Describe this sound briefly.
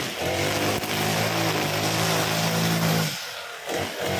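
Honda GX35 four-stroke brush cutter running at high revs while its spinning nylon line cuts grass.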